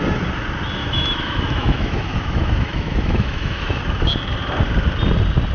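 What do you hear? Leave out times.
Wind rushing over the microphone together with the Hero Xpulse 200's single-cylinder engine while riding in city traffic.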